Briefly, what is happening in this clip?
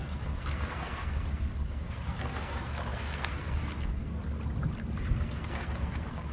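Rain and wind at the water's edge.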